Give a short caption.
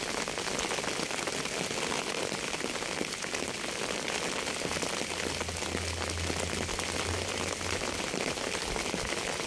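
Steady rain falling, with many separate drops clicking on a surface.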